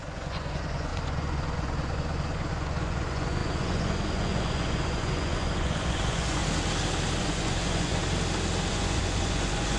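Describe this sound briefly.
Tractor engine running steadily as the tractor drives.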